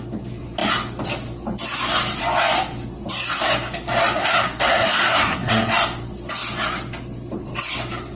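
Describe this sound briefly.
A spoon stirring a pot of cooking saluyot (jute mallow) leaves, scraping against the pot in quick, irregular strokes.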